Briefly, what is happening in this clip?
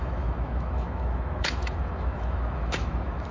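Wooden-soled clogs treading on cucumbers and a bell pepper on wet concrete.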